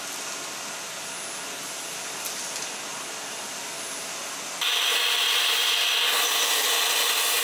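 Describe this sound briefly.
Vacuum cleaner running through a homemade cyclone separator while it sucks up table-saw sawdust: a loud, steady rushing hiss over the motor's steady hum.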